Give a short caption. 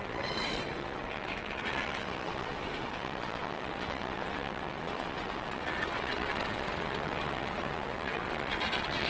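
Cold, unsteamed NSW C38-class steam locomotive 3830 and its tender being towed slowly over the rails. Steady wheel rumble.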